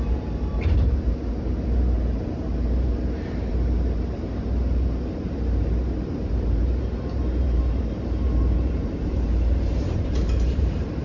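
Toei Oedo Line 12-000 series linear-motor subway car running, heard from inside the passenger cabin: a steady low rumble that swells and eases every second or two, with one sharp knock about half a second in.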